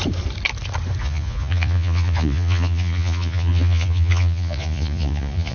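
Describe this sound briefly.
Dog and cow licking each other's faces: irregular wet licking and slurping clicks of tongues and muzzles, over a steady low hum.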